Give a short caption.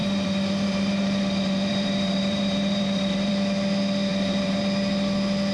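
MD 520N helicopter's Allison 250 turboshaft engine and rotor system running steadily at hover, heard inside the cabin: a strong, even low hum with fainter steady high whining tones above it.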